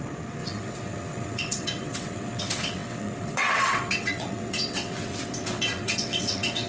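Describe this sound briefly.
Cooking oil heating in a wok over a gas flame.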